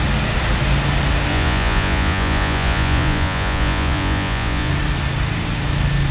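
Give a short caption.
Steady road-traffic noise carried into a concrete pedestrian underpass.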